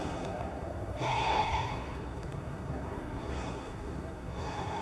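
A woman breathing audibly during a held yoga stretch: a louder breath about a second in, then two fainter breaths near the end.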